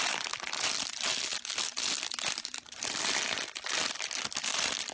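Clear plastic packaging bag crinkling loudly and continuously as hands squeeze a foam squishy toy through it.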